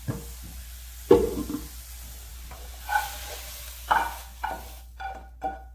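Hot fried mushrooms sizzling as a spatula scrapes them out of a metal frying pan into a pot, with a few knocks. From about two and a half seconds in, the spatula taps and scrapes against the pan in a quick run, about three a second, the pan ringing each time, while the sizzle dies away.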